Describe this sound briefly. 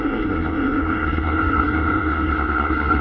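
Harley-Davidson Heritage Softail Classic's air-cooled Twin Cam 96 V-twin engine running steadily at a cruise, with no marked revving or gear changes.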